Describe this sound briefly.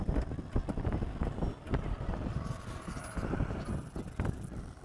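Greasy metal parts being washed by hand in a metal basin of dark liquid: irregular clinks and knocks of metal on the pan, with splashing, over background vehicle noise.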